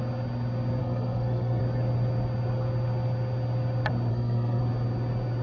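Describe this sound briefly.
Cessna 182's six-cylinder piston engine and propeller droning steadily in flight, a constant low hum with no change in pitch.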